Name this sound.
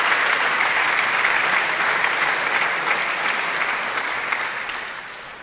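applause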